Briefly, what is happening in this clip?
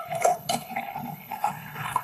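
Strained passion fruit juice being poured from a blender jar into a glass carafe: faint trickling and splashing.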